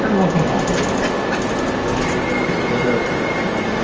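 Interior noise of a moving resort transit bus: a steady engine and road drone heard from inside the cabin, with a thin steady whine joining about two seconds in.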